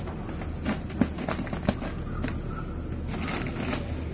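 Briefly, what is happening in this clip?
A cat digging and pawing in snow on a crumpled plastic sheet: irregular crunching and rustling with scattered sharp clicks.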